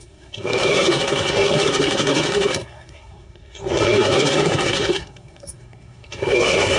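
Sewing machine stitching through fabric in three spurts of about two seconds, one second and a second and a half, stopping briefly between them.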